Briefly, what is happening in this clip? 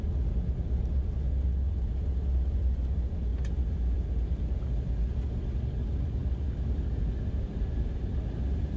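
Cabin noise of an Embraer 190 airliner taxiing after landing.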